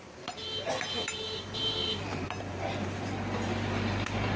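About five sharp knocks at uneven intervals, of knives and meat on wooden chopping blocks at a butcher's stall. Under them, a low engine drone starts about a second in and grows steadily louder.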